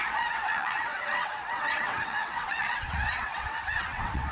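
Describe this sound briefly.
A large flock of migrating geese calling overhead: a steady, faint chorus of many overlapping honks that never breaks.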